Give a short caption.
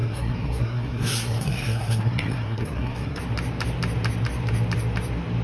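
Coloured pencil shading on watercolour paper: quick, repeated scratchy strokes.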